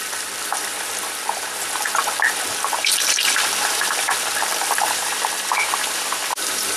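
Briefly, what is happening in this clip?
Aloo puri (spiced potato and wheat dough) deep-frying in hot oil.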